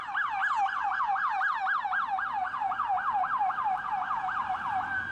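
Ambulance siren sounding in a fast yelp pattern, about five quick falling sweeps a second, after a brief steady tone at the start. It cuts off suddenly near the end.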